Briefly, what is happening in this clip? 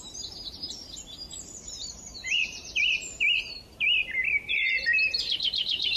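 A flock of white cockatoos calling: runs of short, high, rasping calls, many birds at once, coming in clusters again and again.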